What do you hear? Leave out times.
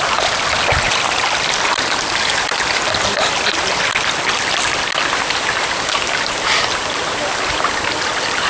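Steady outdoor background hiss, broken by a few sharp clicks and taps and a couple of brief faint hums.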